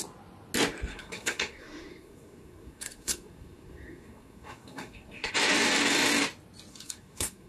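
Coins clicking as they are set down one at a time onto a heap of coins in an aluminium-foil boat: several sharp separate clicks. A louder rustle lasting under a second comes a little past the middle.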